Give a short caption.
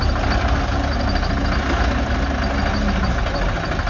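Hoa Mai light dump truck's diesel engine running steadily with its bed raised to dump sand.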